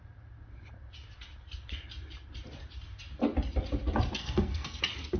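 Quick light clicks and taps of a miniature schnauzer's claws on a hard floor as it goes after a rolling ball, starting about a second in and getting louder about three and a half seconds in.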